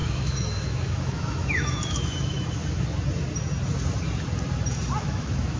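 Outdoor background noise: a steady low rumble with a few faint, short high chirps, a falling squeak about one and a half seconds in and a brief rising squeak near the end.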